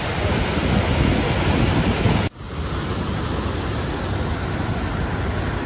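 Steady rush of flowing stream water. It is broken by a sudden brief dropout a little under two and a half seconds in, then goes on slightly quieter.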